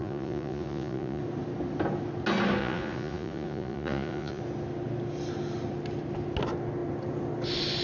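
TIG welding a joint between a DOM steel tube and a chromoly tube: a steady low electrical hum with a few sharp metallic clicks. A loud hiss starts near the end.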